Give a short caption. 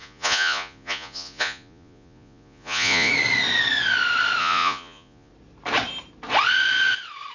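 Festool TI 15 cordless drill boring with an auger bit: after a quiet start with a few clicks, two long runs of motor whine whose pitch falls as the bit loads up in the wood, with many short trigger bursts between and after them.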